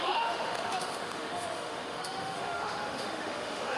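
Players calling out to each other during a five-a-side football match on a hard court, with the ball being struck and short sharp sounds of play on the court surface.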